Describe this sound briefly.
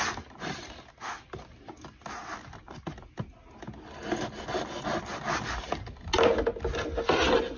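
Knife blade sawing and scraping through the packing tape on a cardboard box in short repeated strokes.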